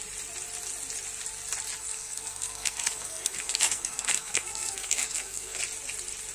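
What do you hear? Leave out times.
Onion-tomato masala with ground spices frying gently in oil in an aluminium kadai: a steady low sizzle scattered with sharp crackles and pops, over a faint steady hum.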